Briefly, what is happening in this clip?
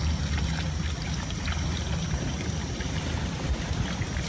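Water running steadily from a garden hose onto wet, muddy ground, a continuous trickle with a few small splashes and clicks as a raccoon paws and dabbles at the flow.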